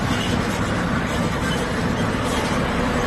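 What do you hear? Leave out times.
Concrete mixer truck's diesel engine running steadily, a low even hum with a broad rushing noise over it.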